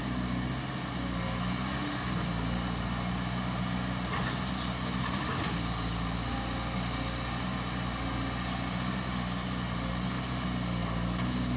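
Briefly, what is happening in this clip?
Caterpillar 320D hydraulic excavator's six-cylinder diesel engine running steadily under digging load, with a few short sharp knocks from the working machine.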